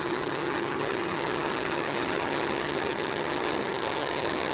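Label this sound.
jet engine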